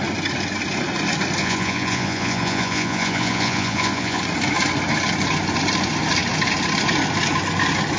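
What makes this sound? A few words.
combine harvester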